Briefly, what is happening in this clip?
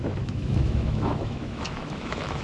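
A line of 4x4 trucks and SUVs drives past one after another on a gravel track, their engines swelling as each comes close and fading as it goes.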